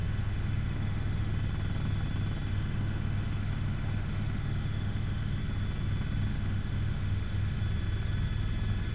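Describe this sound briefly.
Helicopter heard from inside its cabin: a steady, fast rotor beat under the engine hum, with a constant high whine on top.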